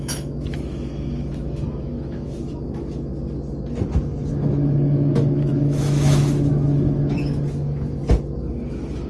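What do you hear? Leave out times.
Scattered clicks and taps of a rigid plastic card holder and a trading card being handled while the card is worked into the holder.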